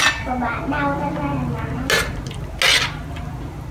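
A metal spoon scraping and knocking against a metal wok while scooping stir-fried beef and baby corn onto a plate. There are three sharp clinks, about a fifth of a second in, at two seconds and near three seconds.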